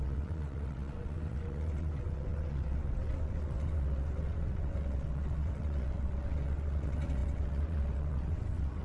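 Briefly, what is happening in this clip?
Bukit Panjang LRT rubber-tyred people-mover car running along its elevated guideway, heard from inside.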